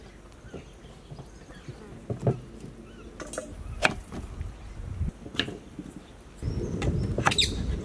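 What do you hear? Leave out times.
Knife cutting bell peppers and tomatoes by hand: irregular short clicks and taps of the blade through the vegetables and on a wooden chopping board.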